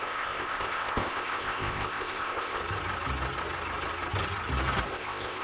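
Tractor engine running steadily, a constant whine over an uneven low chugging, with two sharp clicks, one about half a second in and one near the end.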